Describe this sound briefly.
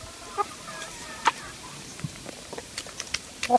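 Black Australorp chickens clucking quietly while they forage.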